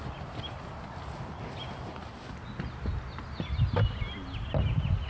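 A horse's hooves stepping up onto the wooden top of a tractor-tyre platform: dull hoof thuds, then two sharp knocks about a second apart near the end, the second louder.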